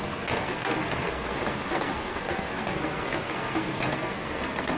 Heavy Rain
A recording of a heavy tain at night in Tyumen at 17.06.2022, 2:03 AM
Ypu can also hear water drops.
Drops, Nature, Rain, Splash, Water, Window